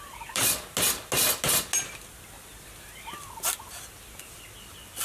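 A cleaver cutting through food onto a wooden chopping board: about five quick chops in the first two seconds, then two lighter cuts later on.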